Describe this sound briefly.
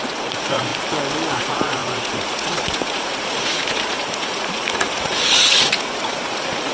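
Shallow river running steadily over rocks, with a few brief, sharp louder noises scattered through.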